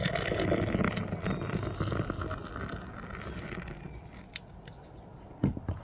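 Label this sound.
hookah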